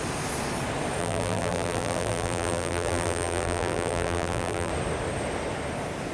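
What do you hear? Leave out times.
Freight train of autorack cars rolling past.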